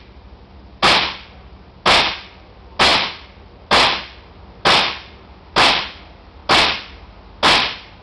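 WE G39C gas blowback airsoft rifle firing single shots, about ten sharp pops at roughly one a second, each trailing off briefly. It is fitted with a silencer that does little to quiet it.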